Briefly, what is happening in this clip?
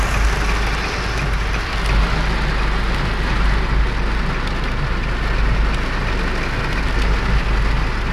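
Heavy rain drumming on a car's roof and windshield, heard from inside the cabin, over a steady low rumble. A few brief hissing swishes rise above it now and then.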